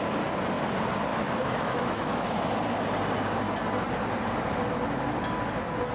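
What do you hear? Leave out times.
Red New Orleans streetcar rolling past and through a curve at an intersection: a steady rumble of steel wheels on the rails.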